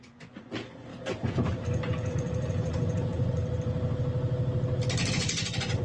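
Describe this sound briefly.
Wood lathe motor starting up and running steadily at around 600 rpm with a knobbly monkey puzzle log spinning between centres.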